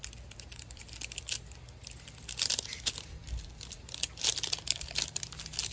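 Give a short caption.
A foil snack pouch from a One Chip Challenge being torn open and crinkled by hand.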